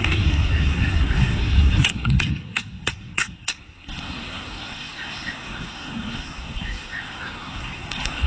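A hammer striking the back of a knife blade to split kindling: six sharp metallic strikes about a third of a second apart, from about two seconds in. Before them a low rumble; after them a much quieter background.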